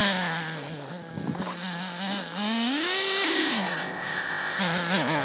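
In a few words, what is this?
RC car engine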